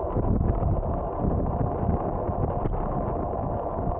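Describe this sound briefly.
Wind buffeting the microphone of a camera on a moving bicycle: a loud, steady rumble with faint irregular clicks from the ride over the pavement.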